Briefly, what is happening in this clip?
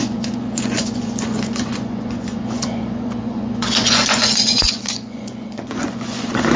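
Hands scratching, tapping and picking at a cardboard box to open its taped flaps: irregular scratchy rustles and clicks, with a steady low hum underneath.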